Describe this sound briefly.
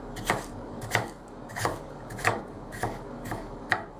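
Mezzaluna mincing onion on a plastic chopping bowl.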